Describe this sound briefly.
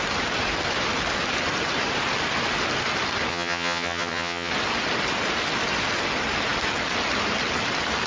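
Steady rain falling, an even hiss of rain with scattered small drop ticks.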